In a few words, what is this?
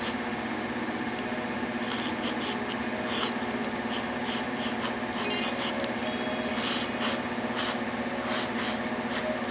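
pencil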